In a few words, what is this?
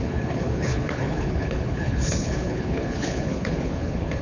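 high heels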